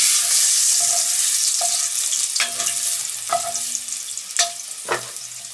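Clarified butter sizzling in a hot cast-iron Dutch oven over charcoal while a wooden spatula stirs and scrapes the pot, knocking against the iron about six times. The sizzle eases a little toward the end.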